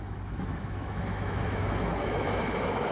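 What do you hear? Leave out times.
MBTA commuter rail train passing close by, its coaches rolling over the rails, pushed by a diesel locomotive at the rear.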